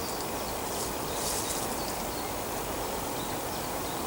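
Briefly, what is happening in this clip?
Woodland ambience: a steady low hiss with faint, short, high bird calls scattered through it.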